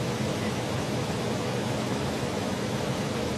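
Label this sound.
hex key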